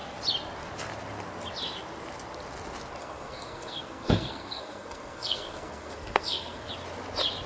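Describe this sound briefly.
Crows cawing.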